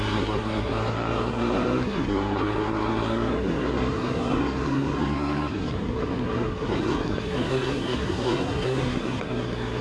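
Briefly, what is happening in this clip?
Motorcycle engine running under way and revving, its pitch climbing and dropping back again and again with throttle and gear changes.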